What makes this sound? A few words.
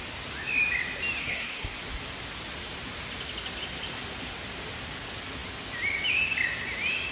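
bird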